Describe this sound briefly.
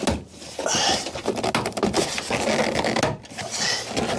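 Plastic inner door trim panel of a Toyota Aygo being pulled off the door: several sharp clicks as its retaining clips pop free, among irregular rustling and scraping of plastic against the door.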